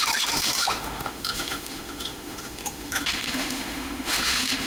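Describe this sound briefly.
Vinaigrette poured from a small bowl onto shredded cabbage.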